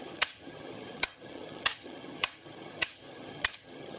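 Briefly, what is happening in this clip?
Hand hammer blows on a red-hot steel hardie blank lying on an anvil, about ten in an even rhythm, each a sharp strike with a short metallic ring. The smith is drawing out the hardie's cutting edge to a taper.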